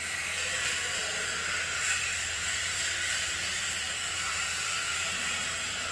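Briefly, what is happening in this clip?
A few sharp clicks.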